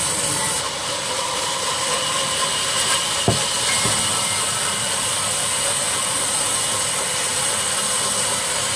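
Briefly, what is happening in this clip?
Sawmill band saw ripping a wattle (acacia) log into planks: a steady hiss and whine of the blade cutting through the wood.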